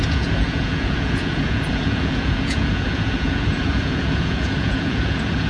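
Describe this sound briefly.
Airliner cabin noise while taxiing: a steady low rumble of the jet engines at low power with a thin steady whine above it, and a few faint ticks.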